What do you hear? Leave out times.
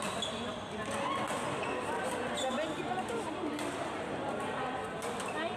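Badminton rackets striking a shuttlecock during rallies: sharp, irregular clicks, some from neighbouring courts, over indistinct voices echoing in a large sports hall.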